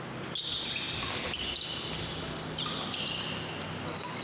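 Badminton rally: court shoes squeaking on the gym floor again and again, with rackets hitting the shuttlecock a few times, over a steady low hum.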